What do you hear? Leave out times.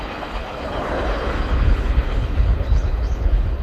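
Local electric multiple-unit train running along the track: a low rumble with wheel-on-rail clatter, loudest as it draws near.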